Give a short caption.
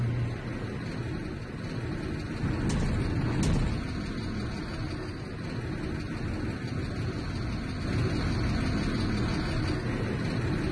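Terberg Zagro road-rail shunting vehicle running steadily as it travels along the track.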